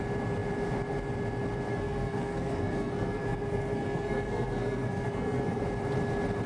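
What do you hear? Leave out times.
New Holland TR95 combine running steadily while picking up a wheat swath, heard from inside the cab: a constant engine and threshing-machinery drone with a steady whine over it.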